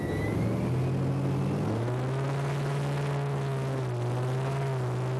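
Airboat's engine and propeller running at speed. The engine note climbs about one and a half seconds in and then holds steady.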